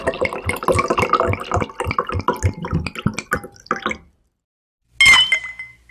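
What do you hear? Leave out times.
A drink being poured into a stemmed glass, splashing and fizzing.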